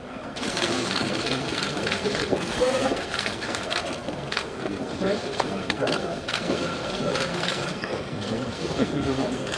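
Indistinct murmur of voices in a hard-walled hall, with a run of many sharp clicks and taps starting about half a second in.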